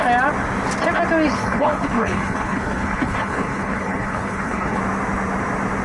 in aereo da Palermo a Milano stiamo cominciando la disceda per Linate.(Romanlux) edirol r-09hr